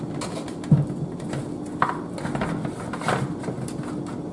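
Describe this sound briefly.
Cut potato pieces being dropped and set by hand into a metal baking pan of corn and sausage: scattered light knocks and taps, with a faint steady hum underneath.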